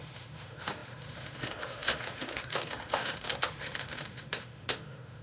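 Rune stones clicking against one another in a cloth pouch as one is drawn out, a flurry of small clicks over a few seconds, then a sharper single click near the end as the rune is set down.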